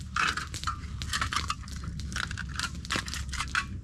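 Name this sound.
knife on metal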